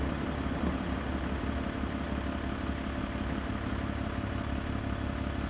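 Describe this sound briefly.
Red double-decker bus standing at a stop with a steady low engine rumble.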